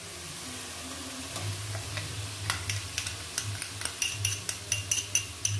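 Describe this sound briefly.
Onion paste and cumin frying in oil in a non-stick wok with a steady sizzle while ginger-garlic paste is scraped in from a glass bowl.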